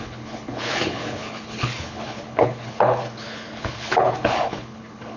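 Cardboard subscription box being opened on a wooden desk: the lid rubs and scrapes as it is worked loose, with several sharp knocks of cardboard against the desk between about one and a half and four seconds in.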